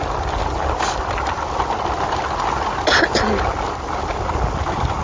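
Steady low rumble of wind and vehicle noise while moving along a road. A brief sharp noise comes about two and a half seconds in.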